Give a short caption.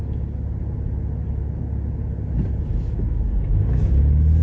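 Car engine idling while stopped, heard from inside the cabin as a steady low rumble.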